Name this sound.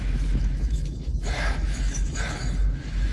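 breathing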